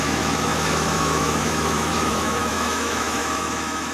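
Maize crushing machine (bharda machine) driven by a 10 HP electric motor through a belt, running steadily with a constant whine over a low hum; the sound slowly fades out near the end.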